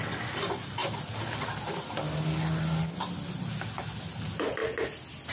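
Chicken pieces and chopped green bell pepper sizzling in oil in a pan, with a spatula stirring and clicking against the pan several times, loudest near the end.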